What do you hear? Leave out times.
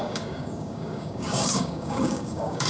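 Scattered metallic clicks, clinks and scrapes of hands and a tire iron working at a steel wheel rim on a manual tire changer while a temporary valve stem is pulled from the rim's valve hole.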